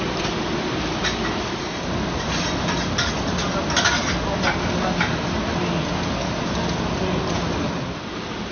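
Busy restaurant kitchen: a steady hum of kitchen equipment with food sizzling on the grill and metal utensils clinking a few times around the middle.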